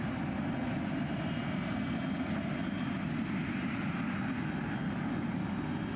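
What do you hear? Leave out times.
Jet funny cars' turbojet engines running steadily at the starting line.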